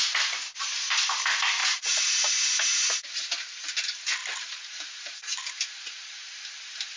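Footsteps and knocks on a lighthouse's steep metal stair, with rubbing and handling noise from a small waterproof camera. Quick clicks and knocks come first, then about a second of steady hiss, then sparser clicks.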